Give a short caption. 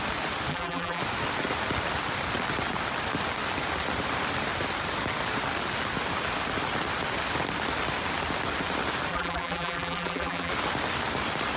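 Steady rainfall: a dense, even hiss of rain with many scattered sharp ticks of individual drops striking close by.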